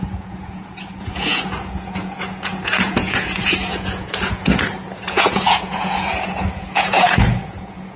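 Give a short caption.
Hands opening a white cardboard retail box and handling a folded paper leaflet: scattered paper rustles, scrapes and light clicks.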